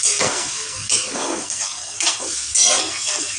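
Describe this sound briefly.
Water poured into a hot steel kadai of spiced potatoes and peanuts sizzles loudly.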